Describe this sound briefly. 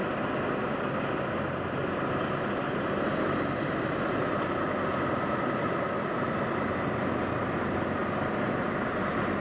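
Kenworth semi trucks' diesel engines running steadily at low speed.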